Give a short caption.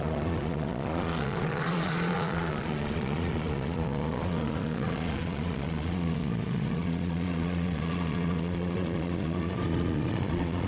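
Engines of a slow line of cars and pickups passing close by, among them classic muscle cars and hot rods with loud modified engines running deep and low.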